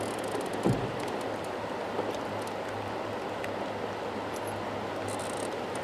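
Small Mercury outboard motor running steadily at idle: an even low hum under a wash of noise, with a single knock about half a second in.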